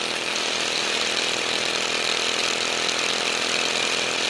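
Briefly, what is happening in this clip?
KTM 950 Adventure's V-twin engine under way.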